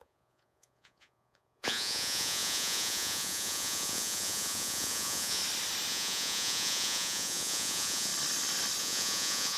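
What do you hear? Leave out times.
Angle grinder grinding down the weld tacks on a steel pipe.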